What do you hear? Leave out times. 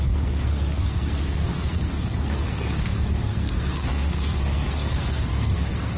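Fishing boat's engine running steadily under way, with wind on the microphone and water moving along the hull.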